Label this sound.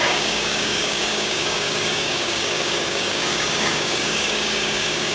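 chainsaw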